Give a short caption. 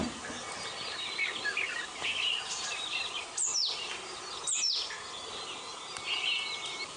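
Wild birds calling.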